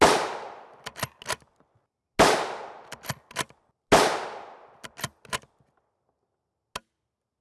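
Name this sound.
rifle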